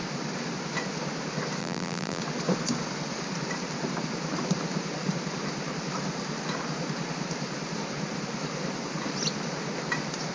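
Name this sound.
rain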